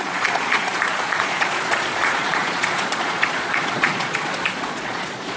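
Audience applauding: a steady patter of clapping, with sharper individual claps standing out irregularly throughout.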